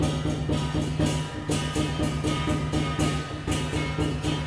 大仁街, Tamsui District - Traditional festival parade
Traditional festival parade
Zoom H2n MS+XY
New Taipei City, Taiwan, 12 April 2015, 13:50